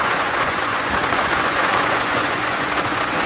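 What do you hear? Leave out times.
Steady road noise from a moving vehicle.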